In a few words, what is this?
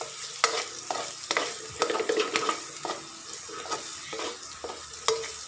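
stir-frying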